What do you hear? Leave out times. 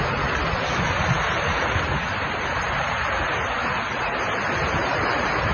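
Waves washing against the rocks of a jetty, a steady hiss of water.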